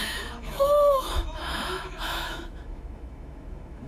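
A woman crying in pain after a nasal swab test: four gasping, sobbing breaths over the first two and a half seconds, with a short high whimper about a second in.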